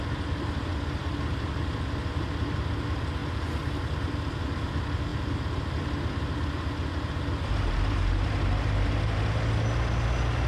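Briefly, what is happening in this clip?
Diesel railcar engine idling steadily.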